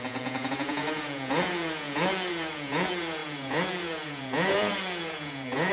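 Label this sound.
motorcycle engine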